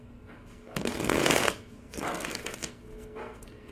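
A deck of tarot cards being shuffled by hand: two short shuffling bursts, the louder about a second in and a second, shorter one just after.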